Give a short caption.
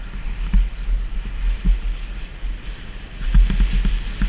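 Kona Process 167 full-suspension mountain bike descending a dirt trail at speed: tyres rolling and skittering over the dirt, with scattered sharp knocks and rattles from the bike over bumps.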